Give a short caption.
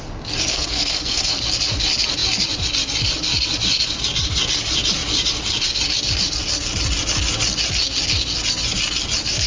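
Steel blade of a Nishida kurouchi petty knife stroked rapidly back and forth on a coarse 220-grit Naniwa waterstone, a gritty rubbing hiss: heavy grinding to remove a chip from the edge.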